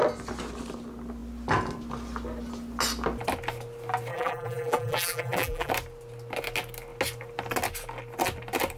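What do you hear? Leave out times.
Kitchen knife chopping garlic scapes on a plastic cutting board.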